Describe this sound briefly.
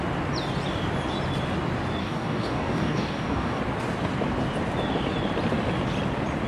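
Open-air city background: a steady hum of traffic.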